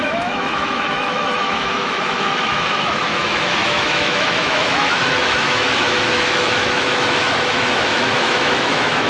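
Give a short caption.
Jet engines of the Frecce Tricolori's formation of Aermacchi MB-339 jet trainers passing overhead.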